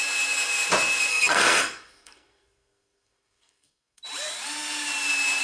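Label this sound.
drill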